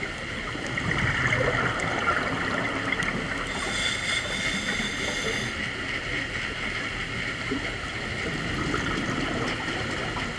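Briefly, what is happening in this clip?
Scuba diver breathing on a regulator, heard underwater.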